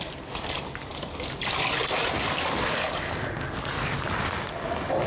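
Water running from a hose into a large plastic bin of foaming FAM 30 disinfectant, with splashing and sloshing as a measuring jug is rinsed in it; the water gets louder about one and a half seconds in.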